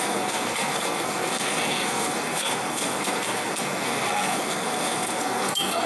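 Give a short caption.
Crushed cornflakes crackling and rustling as a gloved hand presses chicken into them in a glass bowl.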